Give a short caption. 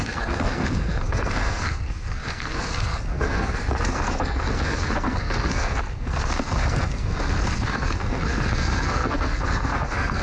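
Mountain bike descending a rough enduro trail: wind rushing over the microphone, with tyre noise and frequent knocks and rattles from the bike over bumps.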